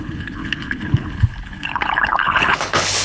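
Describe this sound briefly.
Water from a kitchen tap splashing into a stainless steel sink in uneven gushes, as something is rinsed under the stream.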